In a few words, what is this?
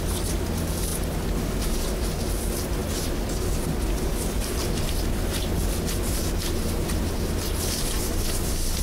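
dough handling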